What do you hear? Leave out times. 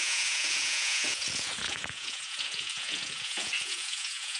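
Sliced green bell pepper and onion sizzling in hot oil in a non-stick wok, stirred with a wooden spatula that scrapes and knocks against the pan.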